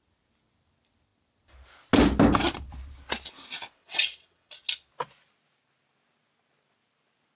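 Hard parts being handled: a loud knock about one and a half seconds in, a brief rattle, then a few lighter clicks and clinks.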